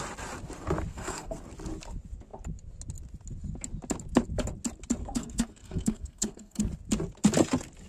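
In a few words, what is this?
knocking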